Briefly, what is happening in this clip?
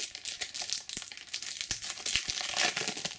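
Foil trading-card booster pack being opened by hand.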